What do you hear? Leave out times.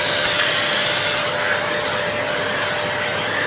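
Canister vacuum cleaner running with a pet-grooming brush nozzle on its hose, sucking loose hair from a dog's coat: a steady rush of air over a constant motor whine, growing hissier a few times as the nozzle moves.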